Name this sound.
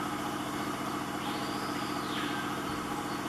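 engine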